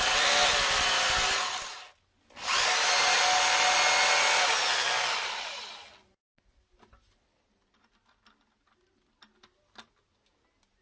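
Bosch hammer drill with a masonry bit drilling into a concrete ledge, run in two bursts of a few seconds each with a short pause between, stopping about six seconds in. Faint handling clicks follow.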